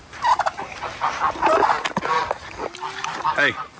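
Domestic turkeys gobbling in two short, warbling bursts in the first two seconds.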